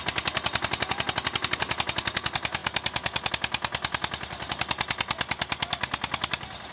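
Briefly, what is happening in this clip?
Eicher tractor's diesel engine chugging with rapid, even exhaust beats, labouring under load as it hauls a sand-laden trolley up out of a pit.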